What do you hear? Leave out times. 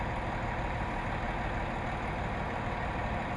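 Large truck engine idling steadily, a constant engine noise with a faint steady hum.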